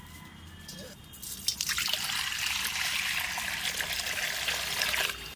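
A stream of water is poured into a metal wok, a steady splashing pour that starts about one and a half seconds in and cuts off suddenly near the end.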